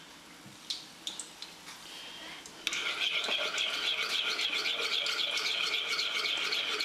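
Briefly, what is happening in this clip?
A few light clicks of a metal spoon against a ceramic bowl.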